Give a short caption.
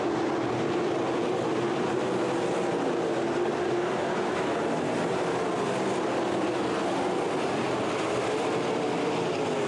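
Winged sprint cars racing, their V8 engines running loud and unbroken, the pitch rising and falling as the cars lap the track.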